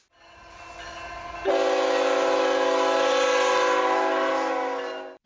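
Train horn blowing one long chord of several notes for about three and a half seconds, then cutting off. Before it, a rumble grows louder for over a second.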